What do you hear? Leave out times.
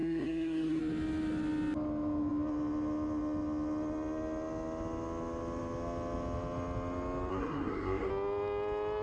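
Sportbike engine running hard on a racetrack, heard from on board. Its pitch climbs and falls in long sweeps, with a few sudden dips at gear changes, over a steady rush of wind.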